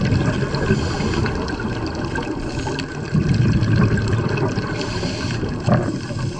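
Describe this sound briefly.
A scuba diver breathing through a regulator underwater.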